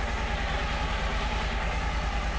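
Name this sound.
motorcycle engine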